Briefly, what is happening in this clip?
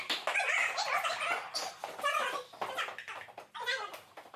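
Table-tennis ball clicking off paddles and the table in a quick rally, mixed with loud, high-pitched wordless shrieks and yells from the players.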